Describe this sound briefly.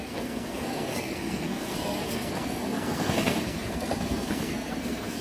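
Freight train of tank cars rolling past at close range.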